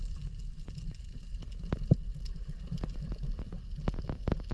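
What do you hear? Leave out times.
Underwater sound picked up by a camera housing: a steady low rumble of water moving past it.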